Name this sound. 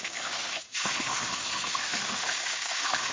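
running water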